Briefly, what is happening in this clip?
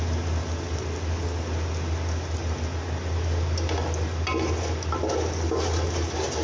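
Oil sizzling faintly in a metal cooking pot while a wooden spoon stirs and scrapes around it.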